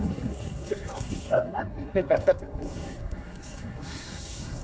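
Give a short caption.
Wind noise on the microphone and choppy sea around a small inflatable boat, with scattered indistinct voices.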